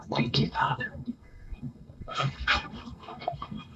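A soft whispering voice, heard in two short breathy spells: one about half a second in and another just past two seconds.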